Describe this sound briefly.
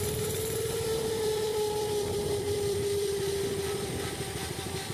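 Mini bike's small engine running while riding along.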